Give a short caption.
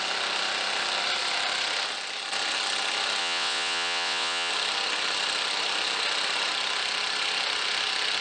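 Kobalt 24V XTR high-torque cordless impact wrench on its high setting, hammering steadily as it drives a 1-inch auger bit into a pressure-treated 6x6 wooden post.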